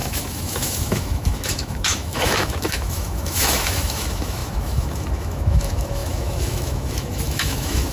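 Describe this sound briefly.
Dry, dead plant stems and leaves being pulled and gathered by hand: irregular rustling, crackling and occasional sharp snaps and clicks.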